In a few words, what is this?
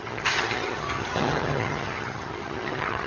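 impact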